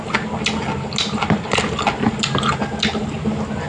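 A person chewing food close to the microphone, with a dozen or so short, irregular mouth clicks and smacks.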